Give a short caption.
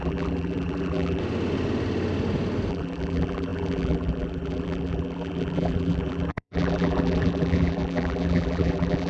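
KTM Super Adventure's V-twin engine running steadily while riding at moderate speed, heard under heavy wind and road rush on the onboard camera's microphone.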